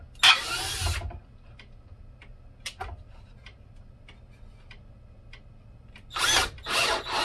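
Cordless drill running in short bursts: one run of under a second about half a second in, then three quick runs near the end, with scattered small clicks in between.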